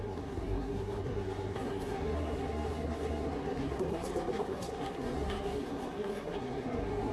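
A wooden straightedge scraping and rubbing across a damp sand-cement mortar bed as it is levelled, a gritty scratching over a steady low hum.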